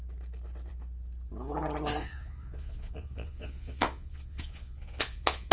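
A steady low hum, with a short throaty vocal sound from a person about one and a half seconds in, then about five sharp clicks in the last two seconds.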